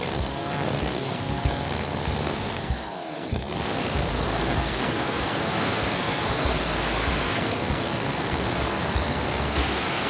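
Stihl MS 382 two-stroke chainsaw running hard as it cuts through a felled tree trunk. The engine note drops briefly about three seconds in and again near the end, then picks back up.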